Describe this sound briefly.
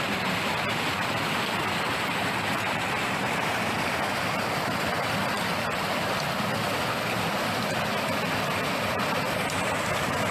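Mountain stream running over rocks and small cascades, a steady rush of water.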